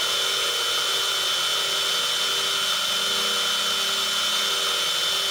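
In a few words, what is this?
lathe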